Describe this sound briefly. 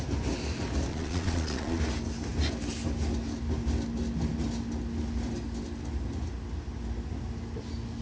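Running noise aboard a Tobu 10000-series electric train at speed: continuous wheel-on-rail and traction-motor rumble.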